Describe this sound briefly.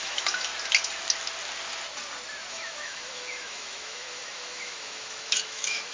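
Oil sizzling steadily as athirasam fry in an iron kadai, with a few short bird chirps now and then.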